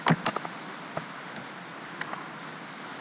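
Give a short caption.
Computer keyboard keys being pressed: about ten sharp, separate clicks at an irregular pace, some in quick pairs, over a faint steady hiss.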